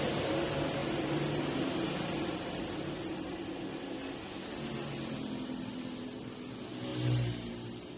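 A motor vehicle's engine running, slowly fading, with one brief louder low bump near the end.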